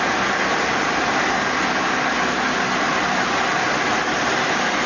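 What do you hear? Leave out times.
Tecnam Sierra light aircraft's Rotax four-cylinder engine and propeller running steadily in flight, heard inside the cockpit as a loud, even drone mixed with airflow noise.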